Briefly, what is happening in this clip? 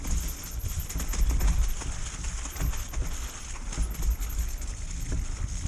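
Mountain bike riding down a rough, muddy trail: a steady low rumble of wind buffeting the action camera's microphone and tyres on the ground, with the bike rattling and knocking over bumps.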